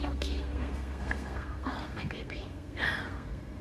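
A woman whispering softly in short breathy phrases, with a low steady hum underneath in the first second or so.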